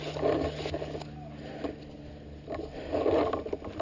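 Rustling and scraping handling noise from a camera mounted on a paintball gun's barrel as the player moves, louder in the first second and again near the end, over a faint steady low hum.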